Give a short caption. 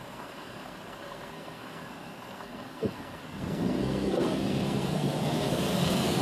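A car idles quietly at a standstill, heard from inside the cabin, with a couple of faint clicks.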